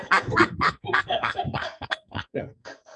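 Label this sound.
laughter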